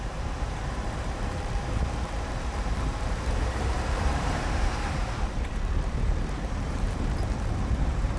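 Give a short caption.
A car driving along a road.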